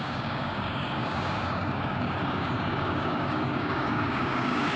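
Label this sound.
diesel locomotive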